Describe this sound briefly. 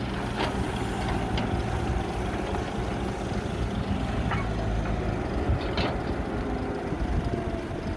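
Caterpillar hydraulic excavator working, its diesel engine running steadily and rising and falling in pitch as the hydraulics take load. Scattered knocks come from the bucket and soil being loaded into a dump truck bed.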